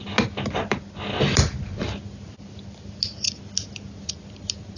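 Small plastic Snap Circuits parts clicking and tapping against the plastic base grid, with one sharp snap about one and a half seconds in as a snap fastener presses home, then a few light ticks as the next pieces are handled.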